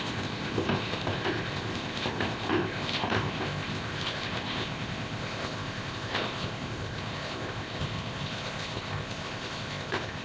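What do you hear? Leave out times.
Wooden spatula stirring and turning Malabar spinach leaves and chicken in a stainless steel pot, with scraping and frequent knocks against the pot over a steady sizzle.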